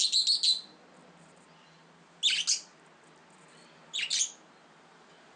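Pet budgerigars chirping in three short bursts: a quick string of chirps at the start, then two shorter bursts about two and three and a half seconds in.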